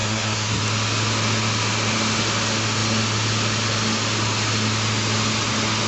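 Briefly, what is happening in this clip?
Steady drone of a sightseeing aircraft's engine in flight.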